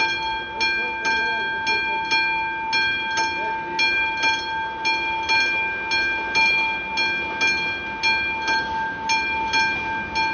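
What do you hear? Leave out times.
Level-crossing warning bell of an AŽD 71 signal ringing in a steady rhythm.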